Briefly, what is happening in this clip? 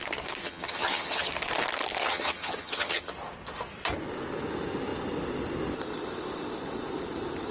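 Paper packaging crinkling and tearing in irregular bursts as it is opened by hand. After a sharp click, a portable butane cassette stove's burner hisses steadily.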